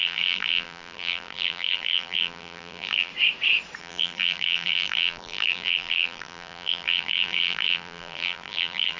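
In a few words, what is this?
waterfowl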